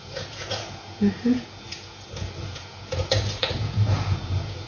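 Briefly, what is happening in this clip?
A knife cutting up a whole raw chicken on a board.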